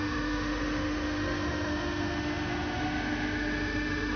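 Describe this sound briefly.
Haas Mondomix UE50 continuous aeration mixer running: a steady machine hum from its motor and pump, with a strong constant low tone and a fainter higher whine, unchanging throughout.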